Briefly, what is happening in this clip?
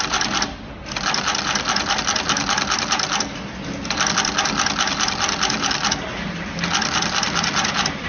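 Industrial sewing machine stitching the seam of a leather cricket ball.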